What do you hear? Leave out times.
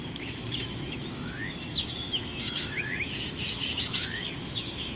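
Many small birds chirping and calling at once, a busy chorus of quick, sweeping high notes, over a steady low background rumble.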